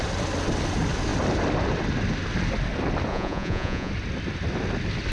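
Suzuki GD 110S single-cylinder motorcycle engine running steadily while riding along a dirt road, mixed with wind on the microphone.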